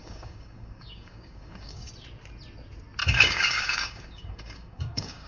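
Metal tongs scraping and clinking through charcoal in a fire pit, with one loud rattling clatter of coals lasting about a second, about three seconds in.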